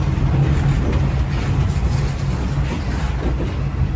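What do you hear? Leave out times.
Kominato Railway diesel railcar under way: a steady low engine rumble with running and rail noise over it.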